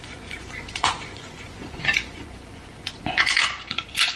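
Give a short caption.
A person chewing a mouthful of seafood, close to the microphone.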